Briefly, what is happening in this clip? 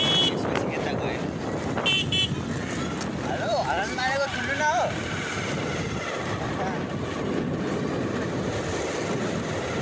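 Wind buffeting the microphone of a phone filming from a moving motorcycle, mixed with the steady running of the bike and its tyres on the road.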